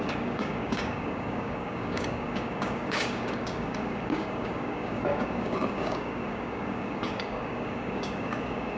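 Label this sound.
cotter pin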